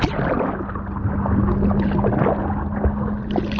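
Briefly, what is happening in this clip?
Water rushing and gurgling along the hull of a P&H Cetus sea kayak under way, recorded right at the waterline, with small splashes throughout.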